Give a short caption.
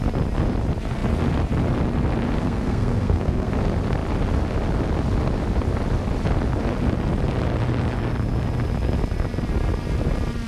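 Quadcopter drone's motors and propellers humming steadily, with heavy wind noise on its onboard microphone.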